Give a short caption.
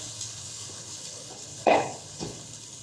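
Chana dal and pumpkin curry bubbling and sizzling in a pan, uncovered after about ten minutes of covered cooking and now done.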